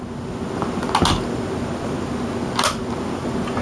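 A few sharp clicks from small plastic portable speakers being handled and swapped: a quick double click about a second in and a single click near three seconds, over quiet room tone.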